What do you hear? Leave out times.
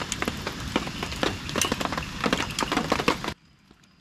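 Heavy rain, a dense patter of sharp drop impacts.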